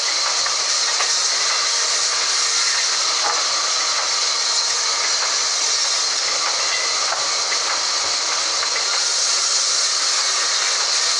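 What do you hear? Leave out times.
Sawmill band saw running and slicing boards from a crooked log: a loud, steady, high hiss that does not let up.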